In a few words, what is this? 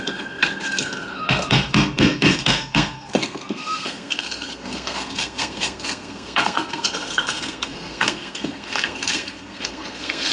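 hammer and chisel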